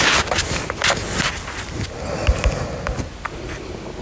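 Scattered soft clicks and taps of fingers on a phone's touchscreen as a search is opened and typed into, denser in the first two seconds.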